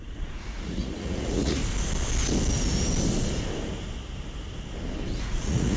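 Strong wind buffeting the microphone of a pole-mounted action camera on a paraglider in flight: a loud, gusty rumble with a faint high whistle that glides up and down. It eases for a moment about two-thirds of the way through, then comes back.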